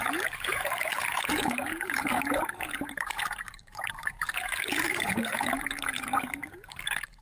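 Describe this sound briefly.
Water rushing, splashing and gurgling over a kayak-mounted camera as it goes under the water.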